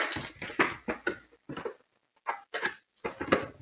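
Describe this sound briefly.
Hands handling and opening a cardboard trading-card box and its contents.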